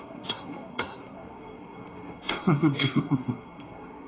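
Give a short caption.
A person eating and humming with approval through a closed mouth.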